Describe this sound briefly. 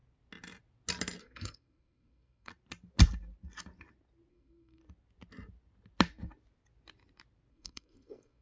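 LEGO bricks and Technic parts clicking and clattering as they are handled, pressed together and set down on a tabletop: scattered sharp plastic clicks with a few busier stretches of rattling.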